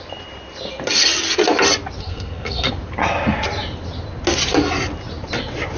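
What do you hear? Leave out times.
Spoons and a ladle clinking against ceramic bowls and a stainless steel pot as soup is served and eaten, several separate clinks. Birds chirp faintly in the background.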